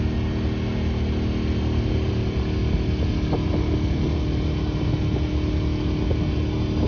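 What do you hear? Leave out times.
An engine running steadily at one pitch, a low hum of several steady tones.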